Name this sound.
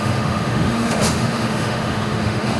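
tractor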